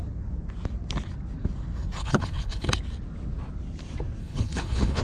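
Wind buffeting the camera's microphone as a steady low rumble, with scraping and rubbing handling noise on the camera and a run of sharp clicks that grow busier near the end.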